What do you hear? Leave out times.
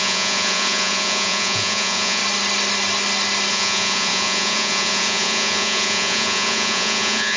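Metal lathe running steadily, with a hum of several even tones, as it machines a small brass part.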